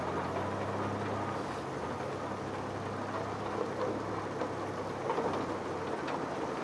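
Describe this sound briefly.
Extec S-5 mobile soil screener and a Cat 950H wheel loader running, steady diesel machinery noise. The loader's engine note shifts as it works.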